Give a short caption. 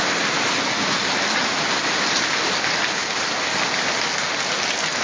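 Heavy rain pouring steadily, mixed with the rush of storm runoff water.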